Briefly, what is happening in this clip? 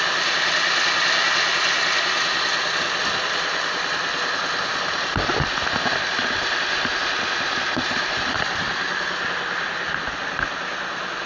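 Sawmill saw and its drive running steadily, with scattered sharp knocks.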